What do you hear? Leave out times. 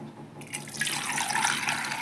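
Water poured from a plastic jug into a steel pot full of raw eggs, splashing over the shells and filling the pot.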